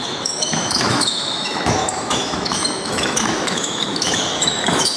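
Handball play on a wooden sports-hall floor: sneakers squeaking in short high chirps as players cut and stop, with the ball thudding on the boards a few times.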